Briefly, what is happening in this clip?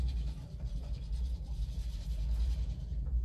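Steady low rumble of wind buffeting the microphone through the open window of a cable car cabin as it climbs.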